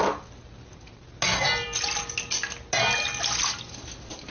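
Liquid being poured into a metal pot at the start. About a second and a half later come two sharp clanks with a short metallic ring, another second and a half apart, as packed brown sugar is knocked out into the pot.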